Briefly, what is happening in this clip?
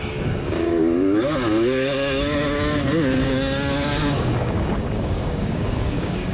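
1991 Yamaha WR250's two-stroke single racing, its revs rising and falling with the throttle.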